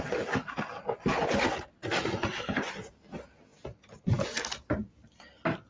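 Packaging rustling and aluminium beer cans knocking against each other as a can is pulled out of a delivery box, in several bursts with short gaps.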